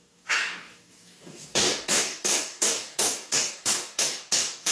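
A mallet beating a freshly laid self-adhesive vinyl plank down onto the floor to seat its adhesive: one blow about half a second in, then a steady run of sharp blows at about three a second.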